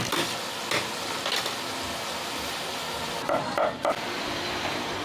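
A plastic scoop knocking a few times against a steel pot, then three sharp chops of a cleaver through basil leaves onto a cutting board, about three seconds in, over a steady hiss.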